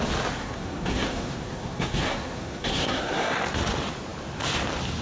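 Footsteps in snow, a soft step roughly every second, faint as the walker moves away uphill.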